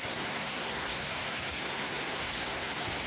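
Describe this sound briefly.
Heavy rain falling steadily, with scattered drips, as a dense, even hiss.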